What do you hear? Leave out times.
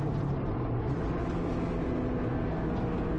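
Track car's engine running under load, heard from inside its stripped, roll-caged cabin along with road and tyre noise; the engine note shifts up and down in pitch as the throttle changes.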